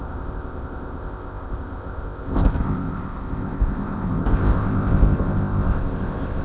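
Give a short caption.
Car driving at highway speed, heard from inside the cabin: a steady low rumble of tyres and engine.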